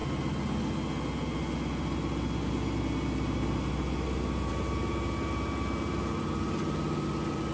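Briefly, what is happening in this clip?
Vintage Hoovermatic twin-tub washing machine running steadily, its motor and drain pump humming as the pump pushes water out through the drain hose, which splashes into the sudsy wash tub.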